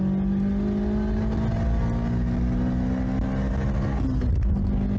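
Opel A16LE 1.6-litre 16-valve turbocharged four-cylinder engine pulling hard under acceleration, heard from inside the car. The revs climb steadily, drop sharply on a gear change a little past four seconds in, then climb again.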